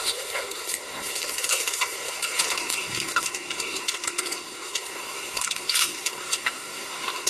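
Light, scattered clicks and taps of small metal parts and hand tools being handled while assembling a motorcycle, with two sharper clicks about one and a half and five and a half seconds in, over a faint steady hum.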